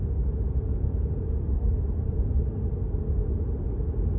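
Steady road and tyre rumble inside an electric Tesla's cabin while it drives at highway speed.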